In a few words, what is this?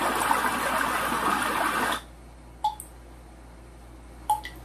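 white noise machine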